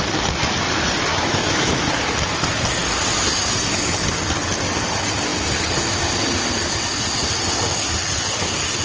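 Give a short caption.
American Flyer S-gauge electric toy trains running on metal track, led by the No. 350 Royal Blue locomotive.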